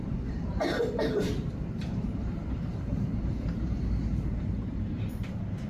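A person coughing: a quick run of three coughs about half a second in, over the low steady hum of the room.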